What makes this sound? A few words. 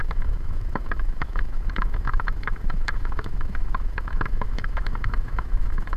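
camera housing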